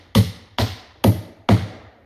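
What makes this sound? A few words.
hammer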